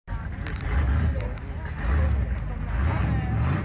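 Engines of a Pontiac Trans Am and an Audi S2 Coupe running at the drag-race start line, low-pitched and swelling in revs a few times while the cars wait to launch.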